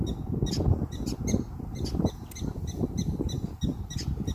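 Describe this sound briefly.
Prairie dog colony chirping.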